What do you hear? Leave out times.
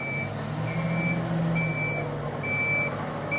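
Heavy diesel machinery working: a wheel loader's engine running and revving up and down, with a vehicle reversing alarm beeping in two runs of about six to seven evenly spaced beeps.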